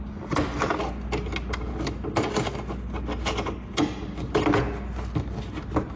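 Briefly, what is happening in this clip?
A metal wrench clicking and clinking against a 10mm bolt as it is worked loose, with irregular sharp clicks spaced unevenly throughout.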